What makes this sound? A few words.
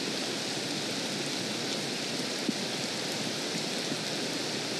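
rain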